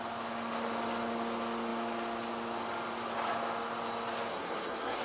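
Hydraulic power unit of a 37 kW, 200-tonne Enerpat scrap metal baler running steadily, an even hum with a constant whine and no pressing stroke.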